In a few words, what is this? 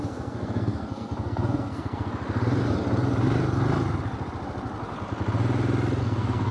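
motorcycle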